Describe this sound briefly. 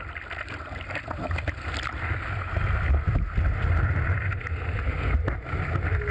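Water rushing and splashing against a surfboard-mounted action camera, with wind buffeting the microphone as the board paddles into and rides a breaking wave.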